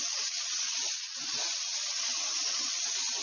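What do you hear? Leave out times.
HVLP gravity-feed spray gun hissing steadily as it sprays grey automotive base coat.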